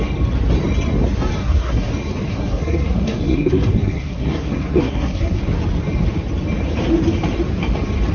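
Passenger train rolling along the track, heard from aboard: a steady loud rumble and rattle of the wheels on the rails, with a few faint, brief squeals.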